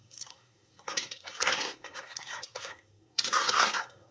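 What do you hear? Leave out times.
Metal ladle stirring a watery curry in an aluminium kadhai: wet sloshing and scraping against the pan in several bursts.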